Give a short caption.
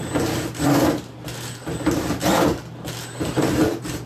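Mini RC monster truck's electric motor whining in repeated bursts of throttle, about five, each with a short rising sweep, as the truck drives up and over a cardboard box ramp, its tires scrabbling on the cardboard and tile.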